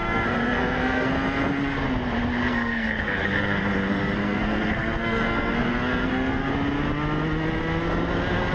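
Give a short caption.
Two-stroke racing kart engine under full race load, heard from on board.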